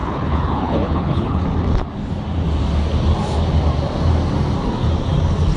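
Steady road traffic noise: cars passing on a city road, with a continuous low rumble.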